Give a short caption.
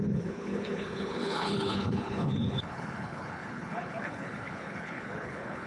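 Indistinct voices over a low steady hum.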